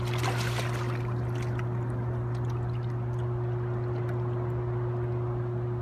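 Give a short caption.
A hooked white sturgeon thrashing and swirling at the water's surface.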